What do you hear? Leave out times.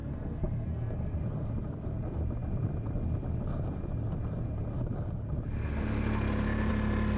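Can-Am Outlander 850 ATV's V-twin engine running steadily as it climbs a steep dirt hill.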